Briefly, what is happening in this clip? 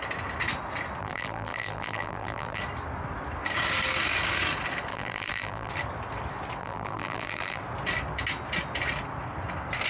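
Mechanical clicking in irregular runs of quick clicks, as from a hand tool being worked.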